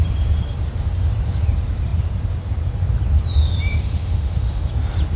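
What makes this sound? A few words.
birds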